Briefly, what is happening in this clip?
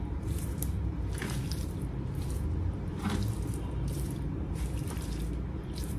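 Raw chicken breast strips handled by hand, scooped off a wooden cutting board and dropped into a bowl: a string of soft, wet squishes and light slaps, over a low steady hum.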